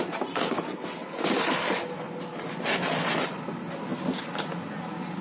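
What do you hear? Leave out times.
Cardboard toy box being handled and opened, its cardboard inner tray slid out: rustling and scraping of cardboard in several short bouts, with a few light knocks.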